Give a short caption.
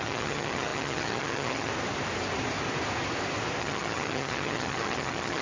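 Steady rain falling on a tin roof: an even hiss with no single drops standing out.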